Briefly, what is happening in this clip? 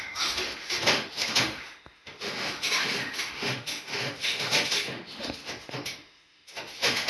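Irregular rubbing and scraping sounds, on and off.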